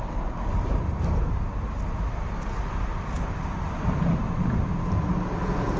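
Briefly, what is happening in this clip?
Traffic on an overhead highway: a steady, loud rumble of tyres and engines.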